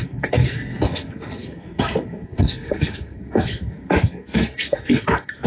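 Footsteps walking along the hard floor of an empty train carriage, about two steps a second.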